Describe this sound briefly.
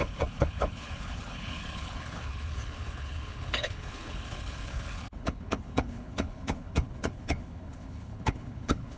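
Meat cleaver chopping roast meat on a chopping block.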